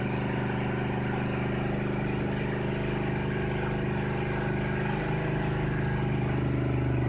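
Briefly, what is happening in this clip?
1976 Ford F-350 pickup engine idling steadily at a fast idle, heard at the exhaust. It has just been cold-started after sitting two years.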